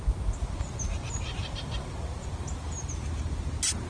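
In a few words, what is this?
cry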